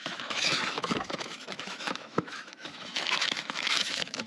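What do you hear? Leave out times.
Crinkling and tearing of card-box packaging.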